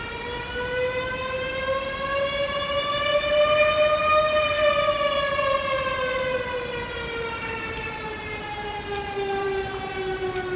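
Village civil-defense siren sounding the daily noon alarm, faint, its pitch winding slowly up to a peak about three and a half seconds in and then sliding back down.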